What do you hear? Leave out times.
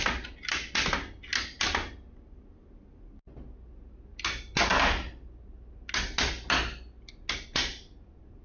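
Lego pump-action rubber band pistol being pumped and fired: groups of sharp plastic clicks and clacks, several in quick succession, with short pauses between groups, as small Lego targets are knocked over on the table.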